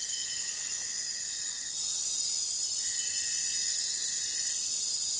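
Insects buzzing steadily at a high pitch. A lower buzzing note joins three times, each lasting about a second and a half.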